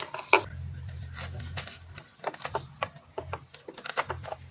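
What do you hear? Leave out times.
Hand-handling noise on plastic ignition-coil connectors and wiring-harness clips: scattered sharp plastic clicks, snaps and rustles as the harness is unclipped from the coils before they are pulled to reach the spark plugs.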